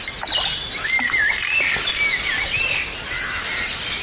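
Songbirds singing, with many short overlapping chirps and warbling phrases, and a few soft clicks in the first two seconds.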